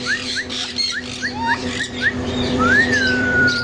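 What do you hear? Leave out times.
Caged birds chirping and squawking throughout.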